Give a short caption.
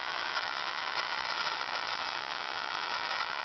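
Sandblaster nozzle running: a loud, steady hiss of compressed air and abrasive grit blasting paint off the locomotive's cab sheet.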